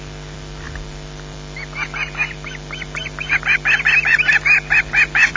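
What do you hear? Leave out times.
Ospreys calling at the nest.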